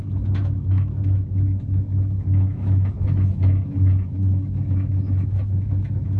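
Steady low hum and rumble inside a moving cable-car gondola cabin, pulsing slightly, with scattered light clicks and rattles.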